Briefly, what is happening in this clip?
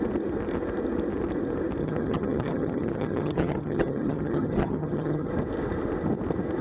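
Wind rushing over a bike-mounted camera's microphone during a fast road-bike ride, with scattered sharp clicks throughout.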